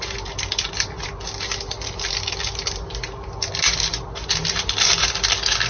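Small clear plastic packet crinkling and rustling in the hands as a fuse is unwrapped, with one sharp click about three and a half seconds in.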